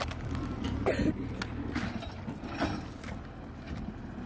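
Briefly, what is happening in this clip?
Kubota M6040SU tractor's diesel engine running steadily under load as it pushes soil and brush with its front blade. A few sharp cracks and knocks cut through.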